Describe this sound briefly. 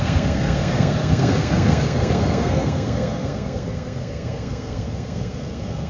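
Ocean surf breaking over lava-rock boulders.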